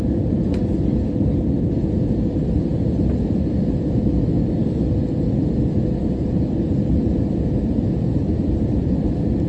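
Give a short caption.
Jet airliner cabin noise heard from a window seat: a steady low rumble of engines and rushing air with a faint steady hum running through it.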